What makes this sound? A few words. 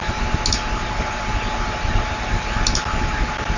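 computer mouse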